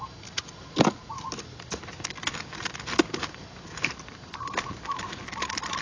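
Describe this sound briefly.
Small metallic clicks and taps of a screwdriver and knife blade working a bolt and nut into a motorcycle-type battery's negative terminal, two of them sharper knocks.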